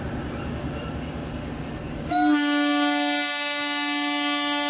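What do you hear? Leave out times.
Passenger train rumbling along the track as it pulls away.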